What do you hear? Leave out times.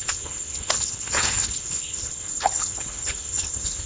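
Steady, unbroken high-pitched chorus of insects in the woods, with a few faint clicks scattered through it.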